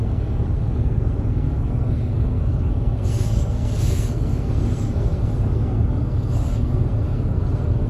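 Ryko SoftGloss MAXX 3 touch-free car wash heard from inside the car's cabin: a steady low rumble of the machine as soap and water spray against the car, with the hiss of the spray swelling briefly a few times.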